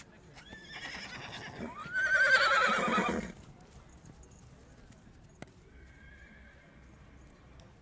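A horse whinnying: one loud neigh that rises in pitch and then wavers with a shaky tremble, lasting about two and a half seconds.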